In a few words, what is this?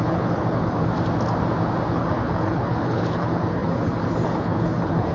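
engine drone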